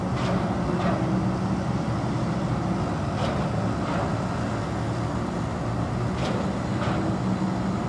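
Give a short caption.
Diesel truck engines running steadily.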